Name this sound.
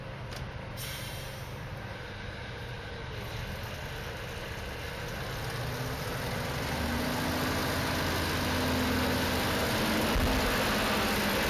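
diesel locomotive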